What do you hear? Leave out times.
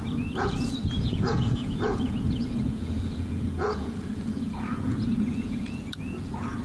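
Birds chirping and a dog barking at irregular intervals over a steady low rumble.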